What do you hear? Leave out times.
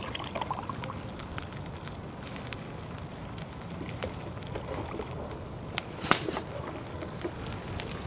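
Wood fire crackling, scattered sharp pops over a steady hiss.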